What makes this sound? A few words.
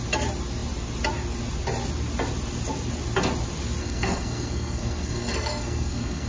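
griddle cooking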